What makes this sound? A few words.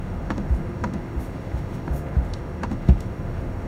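computer keyboard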